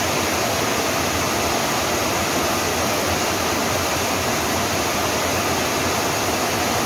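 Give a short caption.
Steady rain: a dense, even hiss with no single drops standing out.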